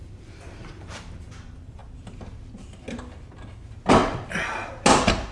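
Hand tool working on the strut tower bar's mounting nuts: a few faint ticks, then two loud metallic knocks about a second apart near the end, each trailing off briefly.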